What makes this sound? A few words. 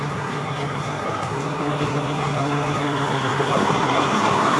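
semi truck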